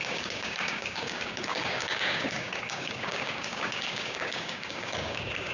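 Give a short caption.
Dense, continuous tapping with occasional thumps.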